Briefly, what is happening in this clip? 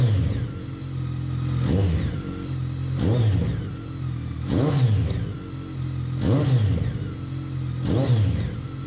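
BMW K1300R's inline-four engine running through an Arrow aftermarket silencer.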